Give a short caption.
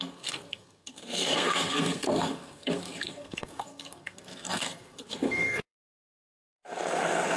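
Steel ladle stirring thick vegetable kurma in an aluminium pressure cooker: irregular wet scraping and clinking against the pot.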